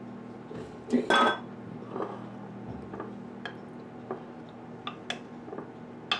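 A metal offset spatula clinking and scraping against a glass loaf dish while thick batter is spread in it. One loud ringing clink comes about a second in, followed by several sharp, lighter clicks.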